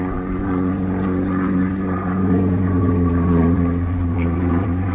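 An engine running with a steady, unchanging low drone.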